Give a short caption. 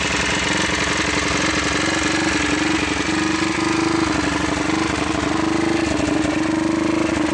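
Freshly rebuilt RE 500 racing motorcycle's single-cylinder engine running with a steady note on its first run after the rebuild.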